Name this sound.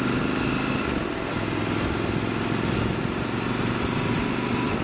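motorcycle engine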